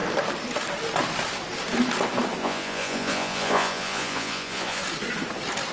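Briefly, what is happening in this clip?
Low murmur and shuffling of a large room full of seated people, with scattered sharp clicks now and then.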